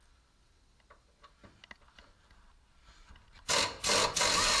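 An impact wrench hammering on a bolt in three quick bursts near the end, with a few faint clicks before them. The bolt shears.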